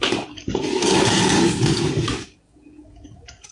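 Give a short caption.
Close-up eating sounds of pizzutella grapes being bitten off the bunch and chewed: a string of short wet mouth clicks and smacks.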